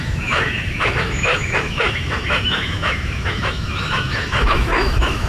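Hoatzins giving faint, short, breathy calls, repeated about twice a second.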